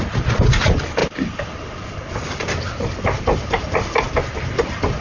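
Heavy thuds and knocks as a rough log is handled and set onto a metal wood lathe, loudest in the first second and a half. A run of light clicks and knocks follows as the log is fitted between the centres. The lathe is not running.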